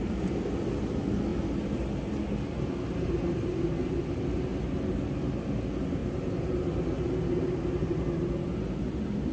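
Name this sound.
diesel engine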